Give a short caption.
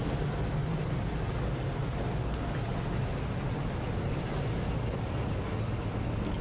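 Steady low drone of a boat's engines, with wind buffeting the microphone and water rushing.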